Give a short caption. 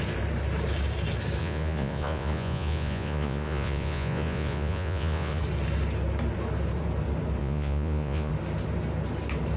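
Wooden spatula stirring and scraping through a pan of thick sauce.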